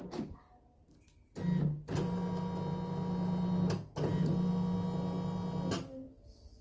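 YOKO computerized embroidery machine running in stop-start spells, a steady motor hum with mechanical clatter, two of them about two seconds long, stopping about six seconds in. It is a test run of the machine in embroidery mode after its mode sensor was replaced.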